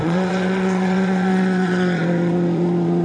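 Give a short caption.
Rally-raid off-road racing cars driven hard on dirt and gravel stages, engines revving up and falling back through gear changes as they pass, with tyre noise on the loose surface.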